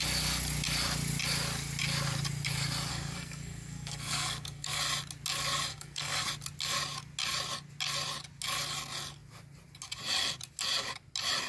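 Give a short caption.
Round chainsaw file rasping across the steel cutter teeth of a saw chain as it is sharpened by hand.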